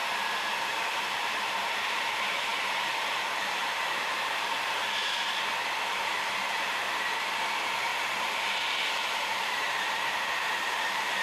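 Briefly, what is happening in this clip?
Construction heat gun blowing hot air steadily, with a faint whine from its fan motor, heating an LED lamp's aluminium board so the LEDs can be desoldered.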